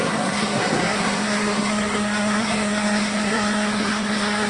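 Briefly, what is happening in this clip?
FG Wilson 200 kVA turbocharged diesel generator set running steadily at its governed speed of about 1500 rpm, a constant deep hum with a few brief dips in level.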